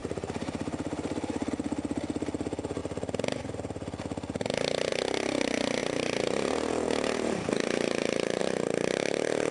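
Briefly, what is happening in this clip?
Kawasaki KLF400 quad's single-cylinder four-stroke engine revving up and down as it is ridden, its pitch rising and falling repeatedly.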